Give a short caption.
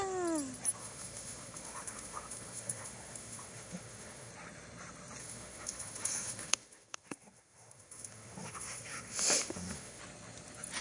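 Two dogs play-wrestling.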